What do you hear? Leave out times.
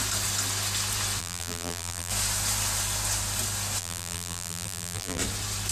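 Chicken skin sizzling as it is stir-fried in a non-stick frying pan, with light clicks of chopsticks stirring against the pan.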